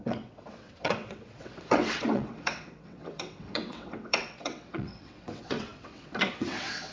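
Irregular light clicks, knocks and short scrapes from the tailstock and blank of a Record Power wood lathe being handled while the lathe is stopped, as the spalted beech blank is seated between chuck and tailstock. A longer scraping rub comes near the end.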